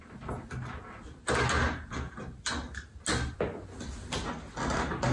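Frame rails of a concertina blind being handled and fitted together on a wooden table: a run of short clacks, knocks and rattles, the loudest cluster about one and a half seconds in.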